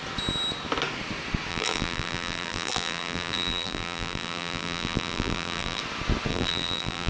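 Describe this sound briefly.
Induction cooker control-board buzzer giving about six short, high-pitched beeps at irregular intervals as its buttons are pressed one at a time to test which switches still work. A few sharp clicks from the board being handled and pressed come in between, over a steady background hum.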